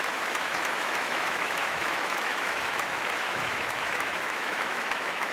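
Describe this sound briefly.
Audience applauding.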